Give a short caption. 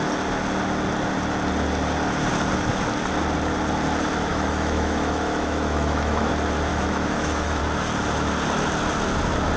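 A small boat's outboard motor running steadily, with wind and water noise.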